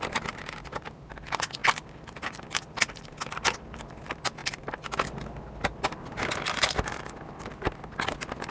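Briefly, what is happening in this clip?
Plastic toy packaging being cut and worked at by hand to free a tied-in action figure.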